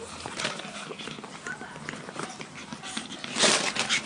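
Newspaper crinkling and rustling under pug puppies scrambling over it, in many short crackles, with a louder burst of crumpling about three and a half seconds in.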